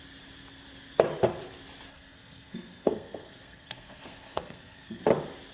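Cylindrical 32650 lithium iron phosphate cells being taken out of a cardboard box and set down one at a time on a wooden tabletop, making about eight sharp knocks, a couple of them in quick pairs.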